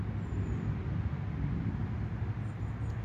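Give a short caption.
Steady low rumble and hiss of background noise.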